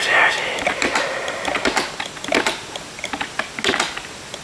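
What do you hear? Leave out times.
Scattered irregular clicks and taps, like keys being typed.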